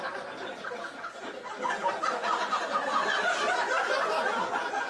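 Comedy club audience laughing together, loud and sustained, beginning to die down at the very end.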